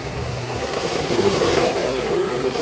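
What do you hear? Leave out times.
Several demolition derby pickup trucks' engines running and revving hard over and over, their pitch rising and falling, over a constant noisy din.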